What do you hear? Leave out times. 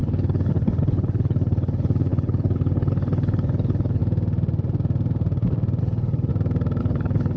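Royal Enfield Classic 350's single-cylinder engine running steadily under way on a dirt track.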